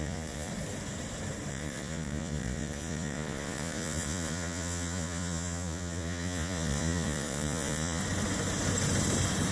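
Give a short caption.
Kubota rice combine harvester running steadily as it cuts rice, its engine a constant hum.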